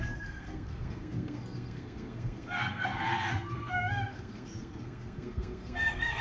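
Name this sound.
rooster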